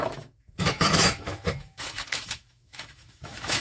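A kitchen towel rustling and rubbing in several short bursts, with brief pauses between them, as it is handled and pulled off the resting bread dough.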